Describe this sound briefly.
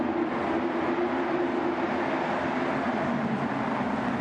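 Supercar engine running through a road tunnel.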